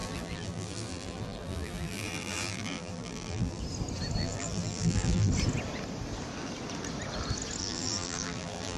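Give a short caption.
Goslings and ducklings peeping: many short, high chirps scattered throughout, with a few gusts of wind on the microphone.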